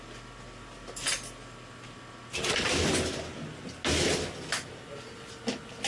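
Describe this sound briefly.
Bin-lifting mechanism of a food-waste compost machine running with a steady hum as it raises a wheelie bin of kitchen scraps.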